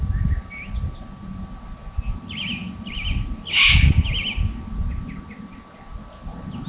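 Birds calling: a series of short chirping trills, with a louder hissing call about three and a half seconds in, over a low rumble.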